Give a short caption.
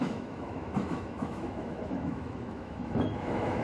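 209 series electric train running on the rails, heard from inside the front car: a steady rumble of wheels on track.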